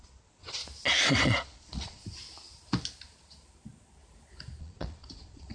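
A kitten's scattered clicks and rustles as it plays with a jump rope with plastic handles and a tennis ball on a fabric sofa. One louder burst of noise lasts about half a second, a second in.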